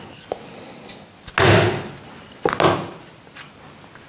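A steel corner chisel (corner punch) struck twice to chop the rounded corner of a rebate square in walnut: a sharp blow about one and a half seconds in and a second, doubled one about a second later, each with a short ringing tail.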